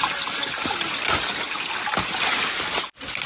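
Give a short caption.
Eggplant plants being handled during hand-picking.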